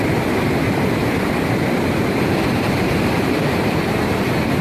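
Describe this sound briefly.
Rushing water of a rocky mountain stream, pouring steadily over boulders and small cascades.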